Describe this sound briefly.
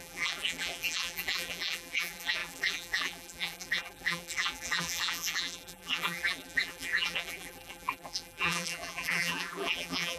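A cat chewing and biting chunks of raw meat: quick clicking chews in bursts, with short pauses between them.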